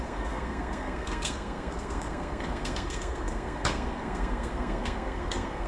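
Scattered computer keyboard and mouse clicks at an irregular pace, the sharpest about four seconds in, over a faint steady hiss and low hum.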